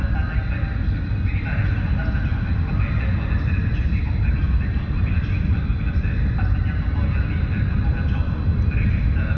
Catania, IT, Stazione Metro Giuffrida - Ambience
Station ambience, train approaching with amazing bass sounds, traveling one stop
Tascam RD-2d, internal mics.
via Vincenzo Giuffrida / corso delle Provincie, 22 February 2014